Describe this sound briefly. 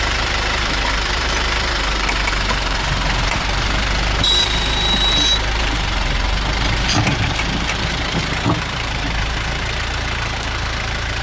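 Branson compact tractor's diesel engine running steadily while its front loader backfills a trench.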